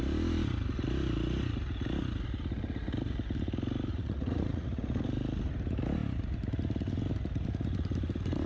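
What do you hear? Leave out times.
Trail motorcycle engine revving up and down under load, with clattering and scraping as the bike works over rough ground.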